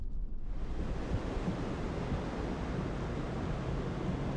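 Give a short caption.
Road and engine rumble inside a moving car.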